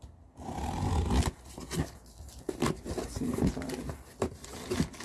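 Packing tape ripped open on a cardboard shipping box, a rasping tear about half a second in, followed by the cardboard flaps being handled with several sharp knocks and rustles, the loudest knock near the middle.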